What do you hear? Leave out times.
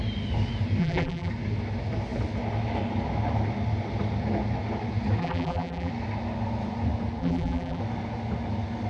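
Finnish Intercity passenger train running along the track, heard from inside the train.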